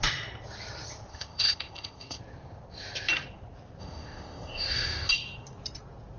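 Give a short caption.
Scattered sharp metallic clinks and clanks, a dozen or so, from hand tools and steel hitch parts: a ratchet and breaker bar knocking against a tractor's three-point hitch as a telescoping draft link is fitted. A low steady hum runs underneath.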